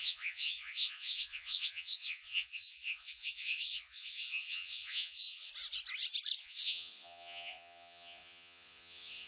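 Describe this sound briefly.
Small songbirds chirping and calling.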